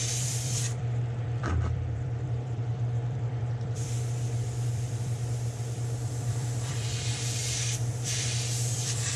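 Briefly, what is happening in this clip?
Gravity-feed Iwata airbrush spraying in three long passes of fine hiss over a steady low motor drone.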